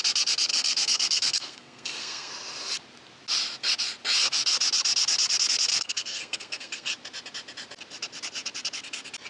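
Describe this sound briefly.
Marker tip rubbing and scratching across paper in quick, repeated colouring strokes.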